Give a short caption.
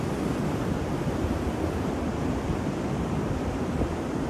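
Rough surf breaking on a beach.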